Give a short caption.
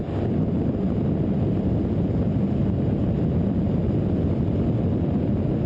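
Flex-wing microlight trike in flight: the steady, loud drone of its engine and propeller mixed with wind rushing over the open-mounted camera's microphone.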